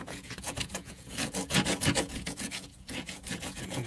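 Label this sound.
scraping adobe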